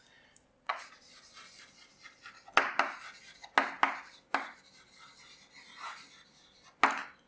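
Chalk writing on a chalkboard: scratchy strokes broken by a series of sharp taps as the chalk strikes the board.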